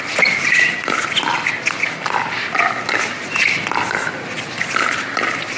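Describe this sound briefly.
Pickleball rally: paddles repeatedly popping a plastic ball in a long exchange of soft dinks at the net, with voices in the background.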